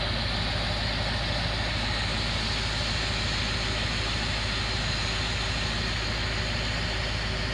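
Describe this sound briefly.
Diesel engine of an SRT DHW-400 rail maintenance vehicle running steadily with a low, even pulse.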